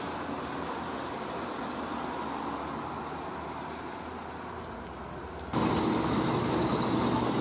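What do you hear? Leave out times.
Heavy diesel trucks running past with road traffic.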